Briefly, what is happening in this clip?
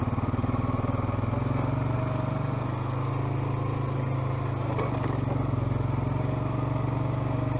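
ATV engine running steadily at an even pitch, with a few sharp clicks along the way.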